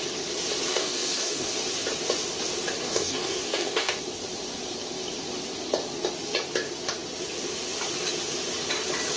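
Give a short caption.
Stir-frying in a wok over a high gas flame: a steady sizzle of food in hot oil, with the metal ladle clanking and scraping against the wok now and then.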